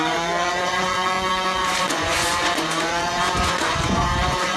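Motorized flywheel Nerf blaster whining as it spins up, rising in pitch and then holding a steady whine, with four sharp clicks of darts being fired that briefly dip the whine.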